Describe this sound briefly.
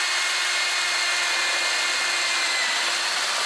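Corded drill with a hole saw cutting a round hole through a clear plastic tub.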